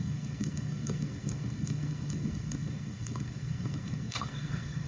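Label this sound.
calculator keys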